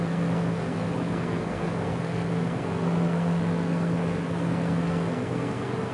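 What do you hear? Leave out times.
Electric hand mixer running at a steady speed with a constant motor hum, its beaters whipping butter, powdered sugar and flour into a smooth cookie dough.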